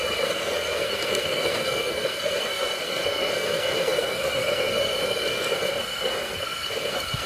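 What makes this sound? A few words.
boiling curry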